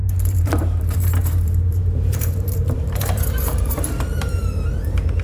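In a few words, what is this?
keys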